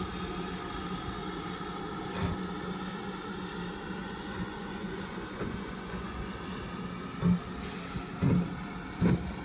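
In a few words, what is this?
steam locomotive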